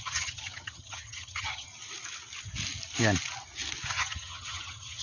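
Crisp cabbage leaves and a plastic sheet rustling and crackling as harvested Chinese cabbage heads are handled and packed into a bundle, with a short call about three seconds in.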